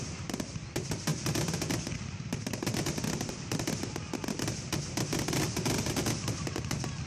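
Fireworks display: a dense, continuous barrage of shell bursts and crackling, many bangs a second with no pause.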